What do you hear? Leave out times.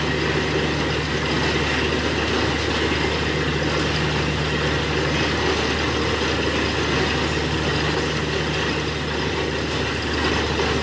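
Truck-mounted borewell drilling rig running steadily.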